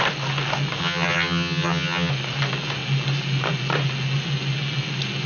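Scattered light clicks and knocks of plastic counting bears being picked out of a metal tin and set down on a table, about ten in all and mostly in the first four seconds, over a steady low hum.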